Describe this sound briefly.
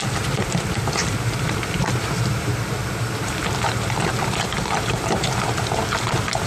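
Spatula stirring thick hot-process soap batter in a slow-cooker crock, with irregular clicks and taps as it knocks and scrapes against the crock, over a low steady hum.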